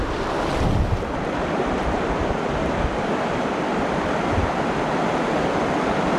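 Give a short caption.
Whitewater rushing in a river rapid: a steady, loud wash of water noise with wind buffeting the microphone.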